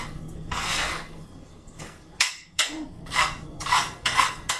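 A cooking utensil scraping the bottom of a frying pan, stirring noodles with egg as the egg sets and sticks. The strokes are short and rasping, slower at first, then about two a second in the second half.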